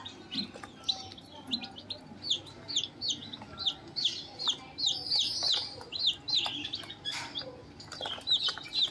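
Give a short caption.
A brood of Kaveri chicks peeping.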